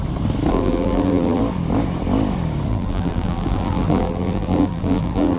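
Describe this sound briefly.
Yamaha dirt bike engine revving up and down as the rider works the throttle through a tight, twisty trail.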